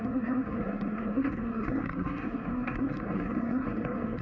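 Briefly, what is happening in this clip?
Bicycle rolling at about 14 mph on a concrete path: a loud steady hum from the wheels whose pitch falls slightly as the bike slows, with occasional light clicks.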